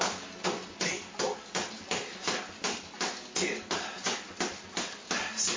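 Gloved punches landing on a heavy punching bag in a steady rhythm, about three blows a second.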